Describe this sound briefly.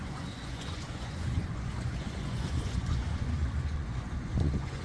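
Wind buffeting the microphone, a gusty low rumble, over the wash of lake water at the shore.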